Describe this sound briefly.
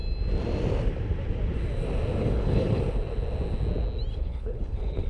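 Wind rushing over the microphone of a paraglider in flight: a loud, steady low rumble that swells with gusts several times. Faint high steady tones come and go.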